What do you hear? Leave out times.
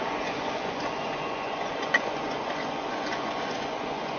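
Steady city street and traffic noise.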